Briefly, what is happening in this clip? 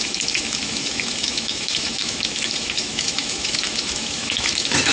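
Tempering spices (mustard and cumin seeds, chana dal, curry leaves and dried red chillies) sizzling in hot oil.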